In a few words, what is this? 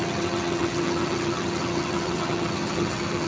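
lathe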